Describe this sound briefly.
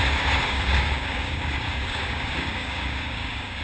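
Honda XR650 supermoto's single-cylinder four-stroke engine running hard, with a loud rush of wind.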